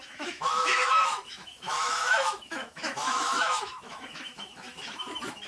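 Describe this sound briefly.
Flock of domestic poultry calling while feeding.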